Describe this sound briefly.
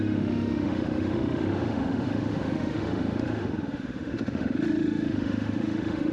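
KTM 500 EXC dirt bike's single-cylinder four-stroke engine running at a steady, moderate throttle on a dirt trail, with a few light clattering knocks.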